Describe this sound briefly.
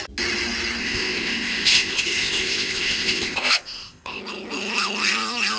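A small dog making a steady, humming growl in three long stretches while taking a treat from a hand, its playful "nom nom" eating noise, heard through a phone's speaker.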